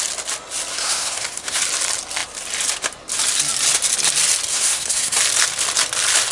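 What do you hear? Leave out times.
Three-layer aluminium foil crinkling and crackling as it is folded and pressed tight by hand around meat to seal it, the Texas crutch wrap.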